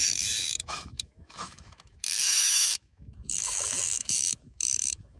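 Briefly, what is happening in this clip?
Fly reel's click-and-pawl drag ratcheting in runs with short gaps as a hooked trout is played.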